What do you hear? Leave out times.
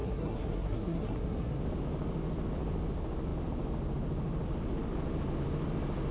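A helicopter running steadily in flight: an even, loud drone of engine and rotor with a few steady low hums underneath.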